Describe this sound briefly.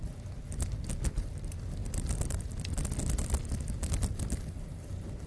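Bicycle riding over a rough, leaf-strewn dirt trail: wind rumble on the microphone with frequent clicks and rattles as the bike jolts over bumps.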